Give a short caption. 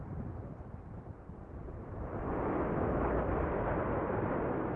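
Explosive volcanic eruption blasting out ash and lava bombs, heard as a continuous rushing roar. It swells and eases several times.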